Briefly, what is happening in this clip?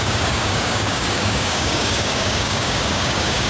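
Steady, even rush of falling water, unbroken throughout.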